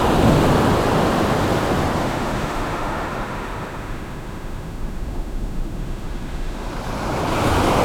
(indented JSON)
{
  "title": "Taitung City, Taiwan - Sound of the waves",
  "date": "2014-09-04 16:11:00",
  "description": "At the seaside, Sound of the waves, Very hot weather\nZoom H6 XY",
  "latitude": "22.70",
  "longitude": "121.09",
  "altitude": "2",
  "timezone": "Asia/Taipei"
}